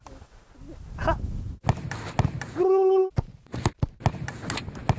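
Soccer ball being kicked, several sharp separate thumps, with a brief held vocal note about halfway through.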